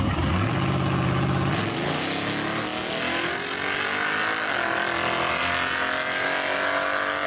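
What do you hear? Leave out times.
Drag-racing engines revving up and dropping back several times.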